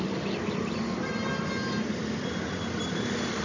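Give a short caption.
Busy street traffic: auto-rickshaw and motorcycle engines running close by.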